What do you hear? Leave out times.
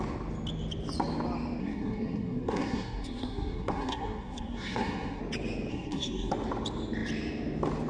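Tennis rally.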